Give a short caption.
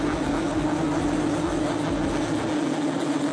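Many Yamaha RX-King two-stroke motorcycles running together, a loud, steady mass of engine and exhaust noise.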